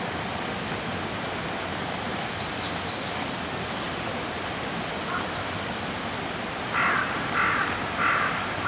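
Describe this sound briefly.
Birds calling.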